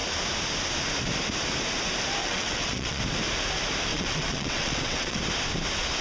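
Distant rumble of an Atlas V rocket launch reaching the listener long after liftoff: an uneven low rumble that slowly grows louder, mixed with wind on the microphone.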